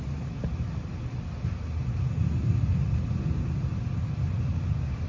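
Low, steady rumble that swells a little in the middle, with no clear pitch.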